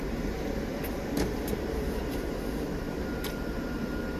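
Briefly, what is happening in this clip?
Steady low hum inside a parked car's cabin.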